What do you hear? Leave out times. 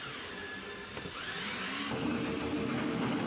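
Electric drill turning a 72-inch-long drill bit, boring down through the inside of a wall toward the floor below.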